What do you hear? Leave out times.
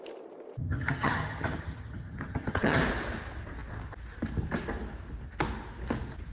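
A cardboard shipping carton being opened by hand: flaps rustling and scraping, a heavy inner box sliding against the cardboard, and scattered knocks.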